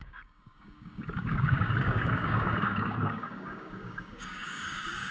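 Scuba diver's exhaled breath bubbling out of the regulator underwater, a loud gurgling rush of bubbles lasting about two seconds. Near the end a steadier hiss begins, as the next breath is drawn through the regulator.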